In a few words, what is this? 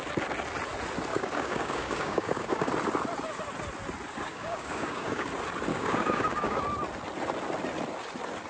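sled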